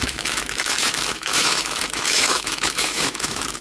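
Paper packaging crinkling and rustling in handling, with many small sharp crackles, as the spell kit's paper bag is opened.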